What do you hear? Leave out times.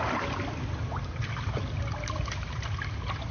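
Shallow pool water lapping and dripping as macaques wade and climb out onto the stone edge.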